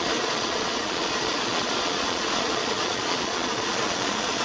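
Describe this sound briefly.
Steady rush of airflow and jet engine noise from an A-10 Thunderbolt II in flight, picked up by a camera mounted outside the cockpit.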